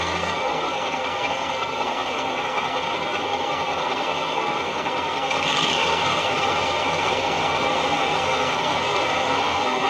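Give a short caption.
Model-locomotive sound decoder playing an SWD Class 52 'Western' diesel-hydraulic sound file through a small EM2 speaker.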